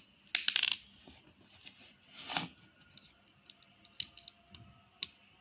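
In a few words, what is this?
Lego bricks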